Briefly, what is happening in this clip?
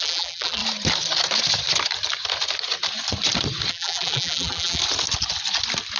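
Green palm-frond leaflets rustling and crackling as they are bent and plaited by hand into a woven sulirap panel.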